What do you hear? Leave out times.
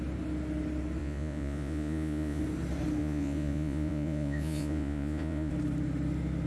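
Hydraulic excavator's diesel engine running steadily at working speed, with a steady low rumble.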